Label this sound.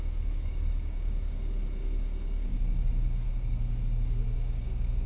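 machine hum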